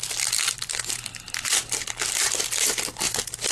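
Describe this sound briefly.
Trading card pack wrappers torn open and crinkled by hand.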